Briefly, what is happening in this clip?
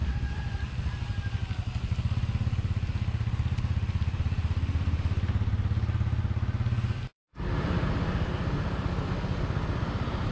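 Motorcycle engine running steadily under way, with a low rumble of road and wind noise.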